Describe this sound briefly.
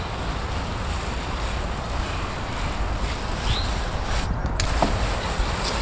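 Water spraying from a hose wand across wooden deck boards, a steady hiss over a low rumble.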